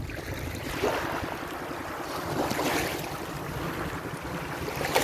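Wind buffeting the phone's microphone, with small waves lapping at the shore and a few soft swells of surf noise.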